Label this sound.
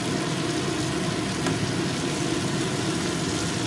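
frying food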